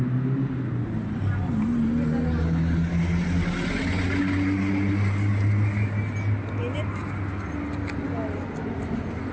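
Road traffic: vehicle engines running and passing on a busy road, a steady low engine hum that shifts in pitch as vehicles go by.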